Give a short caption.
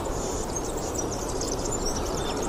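Rural summer ambience: a steady low background hiss.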